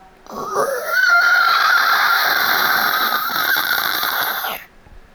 Sound effects > Other
Walking outside on rocks
Outdoors, Footsteps, Walking